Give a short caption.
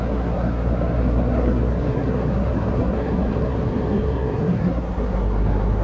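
Scania R450 truck's 13-litre straight-six diesel running at highway speed under load, heard from inside the cab as a steady low drone over tyre and road noise.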